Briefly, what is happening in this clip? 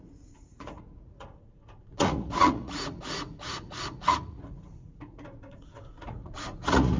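Cordless drill-driver driving a screw into the cart's metal frame.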